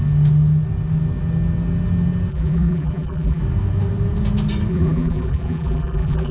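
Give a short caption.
Z20500 double-deck electric train heard from the driver's cab as it accelerates.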